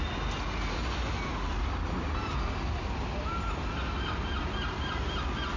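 City street ambience: a steady low traffic rumble, with a quick run of about seven chirps or beeps a little past the middle.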